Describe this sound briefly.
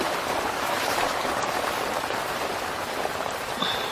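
Steady rain falling on a bamboo fishing hut, a continuous even hiss with a few faint drip ticks.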